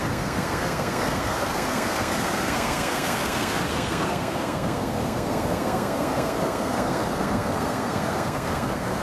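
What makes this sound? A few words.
noise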